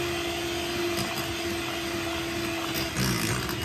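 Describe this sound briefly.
Electric hand mixer running, its beaters whisking flour into chocolate cake batter in a glass bowl.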